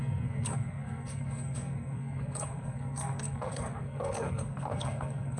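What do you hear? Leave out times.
Fluffy shaving-cream slime pressed and kneaded by hands, giving off irregular small clicks and pops of trapped air.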